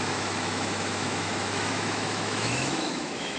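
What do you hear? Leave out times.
Truck engine idling steadily with a few sharp clicks over it.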